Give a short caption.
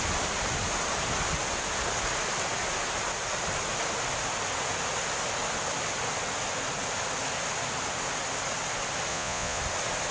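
Waterfall crashing into its plunge pool.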